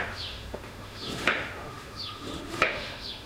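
Knife slicing through fresh cabbage and knocking on the cutting surface, three crisp cuts about a second and a half apart.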